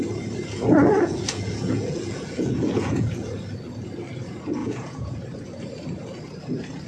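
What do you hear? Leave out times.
Truck cab noise on the move.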